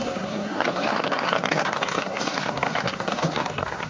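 A 5-inch-gauge model BR 50 steam locomotive and tender being pushed by hand along the track, its wheels and running gear rattling in a dense run of rapid clicks that grows louder about a second in.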